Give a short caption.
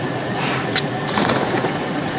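Flock of pigeons taking off, wings flapping.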